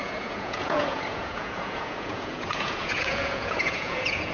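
Badminton rackets striking a shuttlecock: two sharp smacks about a second apart, the second the loudest, then a few lighter taps.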